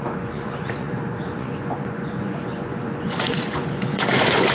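Hooked spotted bass splashing at the water's surface beside the boat, starting about two and a half seconds in and lasting a second and a half, with one sharp slap in the middle. Before that there is only a faint steady hum.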